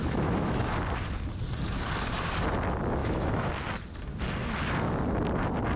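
Wind buffeting the microphone of a camera carried by a downhill skier, a loud steady rush with a short dip about four seconds in. The skis hiss and scrape over packed, tracked-up snow underneath it.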